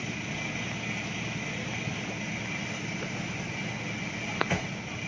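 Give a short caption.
Off-road 4x4 engines running steadily at low revs.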